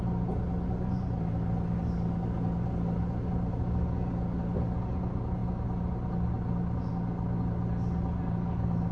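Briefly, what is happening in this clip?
MAN Lion's City Hybrid bus's 10.5-litre MAN D2066 diesel engine running at a steady speed, a constant low hum that does not rise or fall.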